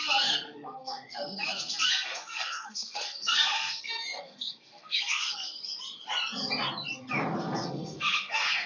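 Alexandrine parakeets squawking in a nest box: a rapid run of harsh, pitch-bending calls, with a longer rasping sound about six and a half seconds in.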